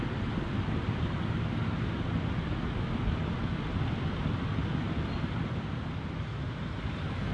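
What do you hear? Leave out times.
Distant old tractor engines running, a steady low rumble under outdoor ambience.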